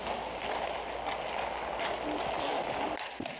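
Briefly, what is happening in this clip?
Inline hockey play close to the goal: inline skate wheels rolling on plastic sport-court tiles.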